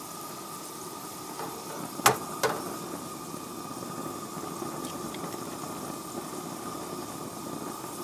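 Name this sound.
frying pan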